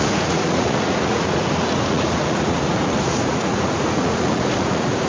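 A steady, even rushing noise with nothing standing out of it.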